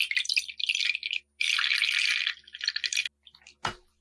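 Milk gushing from two cartons into a glass bowl, splashing onto the milk already in it, in uneven surges. The pouring stops a little after three seconds, and a single sharp knock follows near the end.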